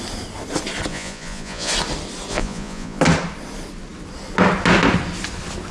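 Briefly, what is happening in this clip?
Paper bag crinkling and rustling in fits and starts as it is opened and handled by hand.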